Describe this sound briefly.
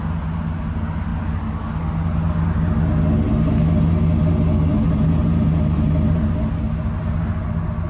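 1991 GMC SLE 1500 pickup's fuel-injected engine idling steadily.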